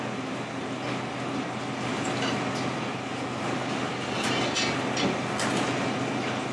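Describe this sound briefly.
Steady hum of kitchen machinery, with a few short knocks and scrapes as a fillet knife works along a halibut's bones and the fish shifts on a wooden cutting board.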